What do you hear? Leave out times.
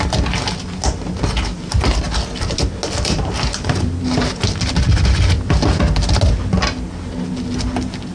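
Glitter slime being pressed by fingers and poked with a pointed tool, giving an irregular run of sharp sticky clicks and pops.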